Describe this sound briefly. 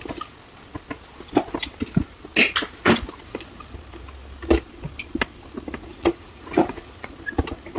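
Close handling of electrical wiring: copper wires, plastic wire nuts and a wall switch clicking and rustling in the hands as connections are made.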